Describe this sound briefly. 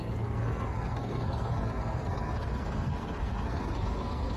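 Diesel engine of an old Volvo bus running at low speed as it moves past, a steady low drone.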